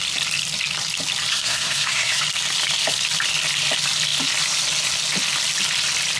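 Marinated chicken pieces sizzling steadily as they fry in hot coconut oil in a nonstick pan, with light taps and scrapes of a spatula as the pieces are turned over.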